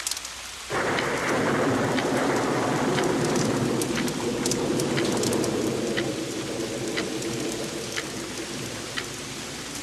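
Rain falling with scattered drop ticks, then a thunderclap about half a second in that rolls on as a long rumble and slowly fades.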